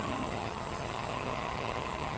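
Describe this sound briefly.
N700A Shinkansen train passing a station platform at high speed without stopping: a loud, steady rush of air and wheel-on-rail noise as the cars stream by, with a faint steady whine underneath.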